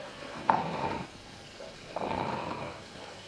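A man snoring in his sleep: two long, noisy snores about a second and a half apart.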